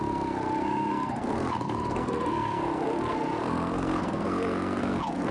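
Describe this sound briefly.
Two-stroke single-cylinder engine of a TRS RR 300 trials sidecar outfit, running at low speed with the revs rising and falling under the throttle.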